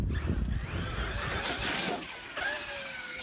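Traxxas X-Maxx 8S brushless electric RC monster truck running over dirt, with tyre and drivetrain noise. Its motor whine falls in pitch about two and a half seconds in, and a sharp knock follows just before the end.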